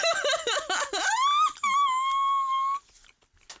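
A woman laughing in quick bursts that rise into a long, high-pitched squeal, held steady for about a second and a half before it cuts off suddenly.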